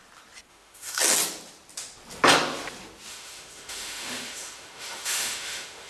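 Rustling handling noises in several bursts, with a sharp knock near two and a half seconds in.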